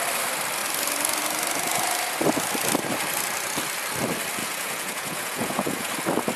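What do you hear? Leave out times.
Go-kart engines running, the nearby karts idling while karts out on the track give a pitch that rises and falls as they accelerate and pass. A few short sharp knocks are heard over the steady engine noise.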